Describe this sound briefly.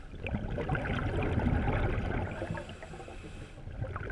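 Scuba diver breathing through an open-circuit regulator underwater.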